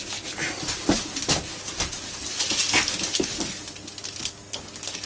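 Small brush scrubbing cream into the seams and recesses of a dry leather case, in short, irregular strokes of bristle rasping on leather.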